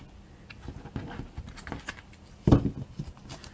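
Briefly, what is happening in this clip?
Light rustling and clicking of trading cards and a card tin being handled.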